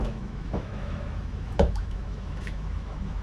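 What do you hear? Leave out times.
Kitchen handling sounds: a wooden spoon knocking and scraping in a steel saucepan and a glass measuring jug being handled.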